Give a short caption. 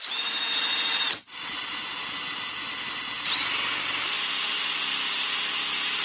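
Cordless drill spinning the camshaft of a 3D-printed engine's contact-breaker ignition.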